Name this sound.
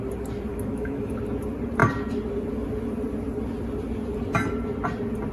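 saucepan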